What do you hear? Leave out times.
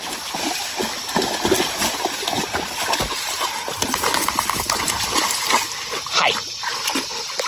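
Splashing footsteps of a dog wading through a shallow creek, an irregular patter of steps in the water.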